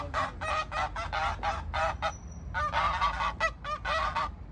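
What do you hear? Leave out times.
Domestic waterfowl in a zoo pen calling.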